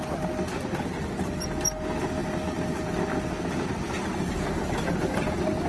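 Excavator on the move, its diesel engine running steadily, with a thin whine riding over the engine noise.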